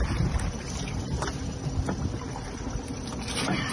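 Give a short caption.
Wind buffeting the microphone in a low rumble, with a few short knocks from a wire-mesh crab and lobster pot being handled against the side of a small boat.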